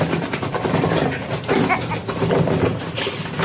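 Cardboard delivery box being handled and opened: rustling and scraping of cardboard, with a sharper scrape about one and a half seconds in.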